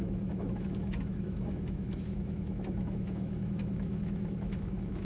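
Pickup truck engine running steadily under way, a low even drone, with scattered light clicks and knocks.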